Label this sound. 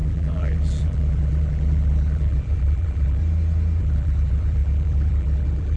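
car engine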